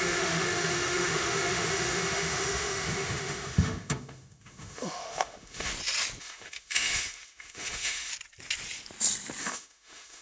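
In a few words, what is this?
shotgun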